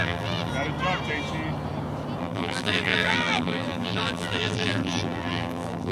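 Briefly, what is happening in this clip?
Youth soccer game sideline: scattered shouts and calls from players and spectators across the field, with a steady low hum underneath that shifts in pitch a few times.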